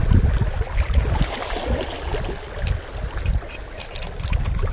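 Wind buffeting the microphone in uneven low rumbles over a faint hiss, with a few light clicks in the second half.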